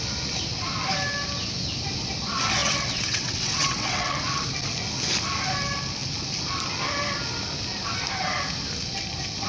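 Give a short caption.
Chickens clucking in short, repeated calls over a steady background hiss.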